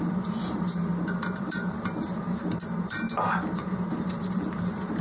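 Scattered metallic clicks and clinks of a driver working the bolts of a Chinese diesel heater's burner/blower motor assembly, the tool tapping against the metal housing. A steady low hum runs underneath.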